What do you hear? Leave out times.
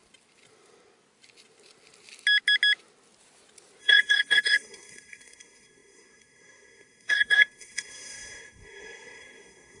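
Handheld metal-detecting pinpointer beeping in short runs of rapid beeps as it is swept through the dug soil to locate the buried target, between soft scraping and rustling of hands in loose earth.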